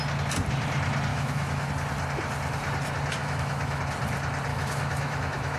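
Large truck engine idling steadily, a low even hum with a few faint clicks over it.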